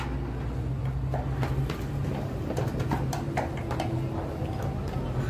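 Light scrapes and clinks of a metal peel shifting feteer pies around the floor of a wood-fired oven, over a steady low hum.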